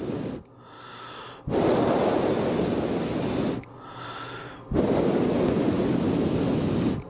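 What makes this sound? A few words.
blowing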